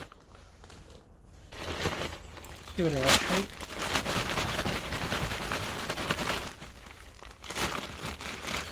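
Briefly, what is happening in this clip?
Handfuls of dry compost mix, soil with dried leaves and tiny twigs, being scooped and packed into a plastic grow bag: rustling and crackling, with the plastic bag crinkling.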